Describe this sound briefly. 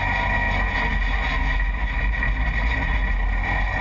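Side-by-side UTV driving fast over a dirt trail: a steady engine drone with a deep rumble underneath.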